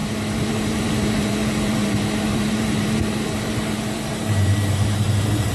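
Steady electrical and mechanical hum from an off-grid solar inverter system powering a washing machine on its rinse cycle. A deeper hum joins about four and a half seconds in, as the machine's draw jumps from about 94 to about 430 watts.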